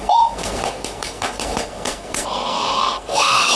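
Quick sharp crackling clicks as the leafy crown of a whole pineapple is twisted and worked by hand, followed near the end by a louder breathy hiss.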